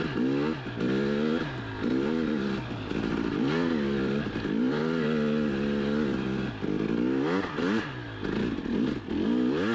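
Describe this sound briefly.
KTM 300 XC-W TPI two-stroke single-cylinder dirt bike engine revving up and down over and over as the throttle is opened and shut.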